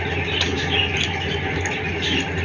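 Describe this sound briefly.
Eating by hand: fingers squishing and mixing bhuna khichuri on a metal plate, along with mouth sounds. Many small, irregular wet clicks and smacks sit over a steady low hum.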